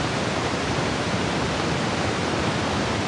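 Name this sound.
rain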